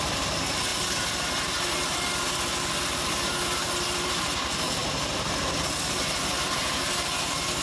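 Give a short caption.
Homemade bandsaw mill running steadily while its blade rips old teak into boards, with the drive's steady machine drone throughout.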